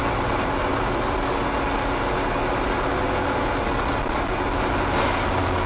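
Loud, steady engine drone and road noise inside a moving car, picked up by the dashcam's microphone, with several steady hum tones over a dense rushing noise.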